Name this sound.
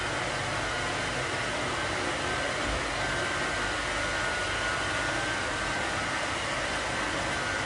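blower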